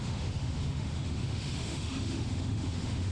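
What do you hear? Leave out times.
Motor rickshaw engine running steadily with road noise, heard from inside the open cabin.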